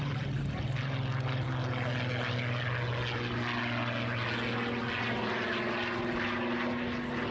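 Spitfire Mk XIV's Rolls-Royce Griffon V12 engine and propeller running loud and steady during a banking display pass overhead, with the engine note drifting slightly in pitch as it turns.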